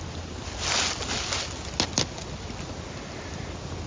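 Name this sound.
pumpkin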